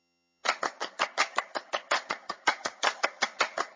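A rapid, evenly paced run of sharp claps, about six a second, starting just under a second in.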